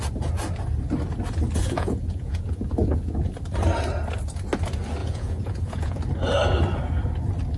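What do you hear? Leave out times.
A man breathing hard with several heavy exhales while straining at work.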